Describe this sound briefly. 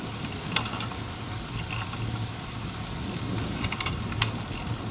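Bicycle riding noise picked up by a handlebar-mounted GoPro Hero 2.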